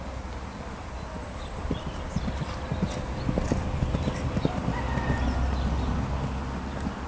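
Hoofbeats of a pony cantering on grass: a quick, uneven run of dull thuds that grows loudest as it passes close, about two to five seconds in.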